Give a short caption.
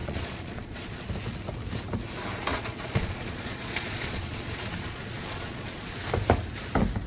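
Thin plastic grocery bags rustling and crinkling as produce is unpacked, with scattered small knocks and thumps as onions are set into a plastic colander.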